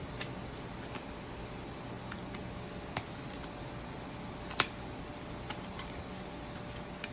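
Small plastic clicks and taps, scattered and irregular, as the plastic pieces of a toy doll stand are handled, with the sharpest click about four and a half seconds in. A faint steady hum runs underneath.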